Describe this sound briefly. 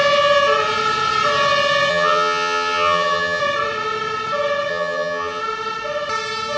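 German fire engines' two-tone sirens (Martinshorn) sounding, the pitch stepping back and forth between two notes as the trucks leave on an emergency run.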